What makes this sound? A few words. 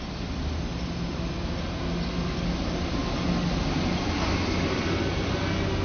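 traffic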